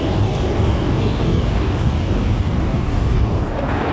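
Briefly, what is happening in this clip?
Steady rush of water pouring through a dam spillway and churning over the rocks, with wind buffeting the microphone.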